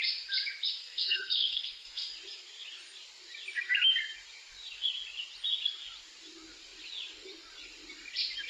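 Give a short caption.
Several songbirds chirping and singing in overlapping phrases, faint and close-packed.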